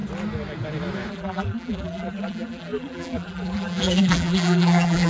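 Rally car engine revving up and down as it is driven hard through the bends, growing louder over the last two seconds as the car approaches.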